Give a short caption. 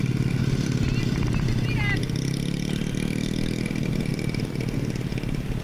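Small dirt bike engine running, its pitch rising as the throttle opens and the bike pulls away, the sound fading as it moves off.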